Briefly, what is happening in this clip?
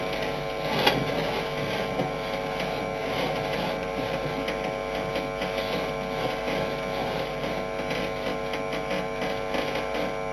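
Steady electrical mains hum made of several fixed tones.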